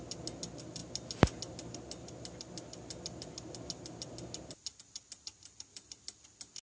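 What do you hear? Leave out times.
An 18th-century French fusee watch movement ticking.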